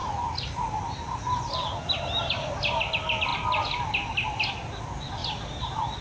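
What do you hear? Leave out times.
Birds calling.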